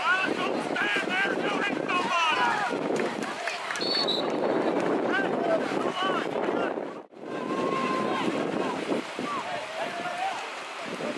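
Indistinct shouting and calling from youth football players, coaches and sideline spectators, with wind buffeting the microphone. A short, high whistle sounds about four seconds in.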